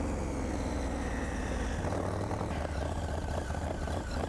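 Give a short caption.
Motorcycles running at road speed: a steady engine rumble under wind rush.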